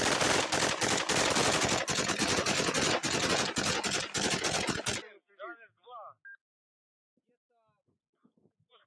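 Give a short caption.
Loud, long bursts of automatic machine-gun fire aimed at a Shahed drone flying at night.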